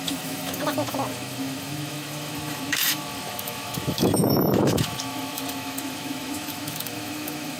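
Hands working a folding bike's wheel hub and disc-brake hardware: a sharp metallic click about three seconds in, then a loud rattling burst lasting nearly a second.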